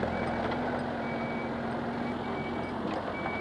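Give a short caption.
Hidromek backhoe loader's diesel engine running and revving as it works the front loader bucket.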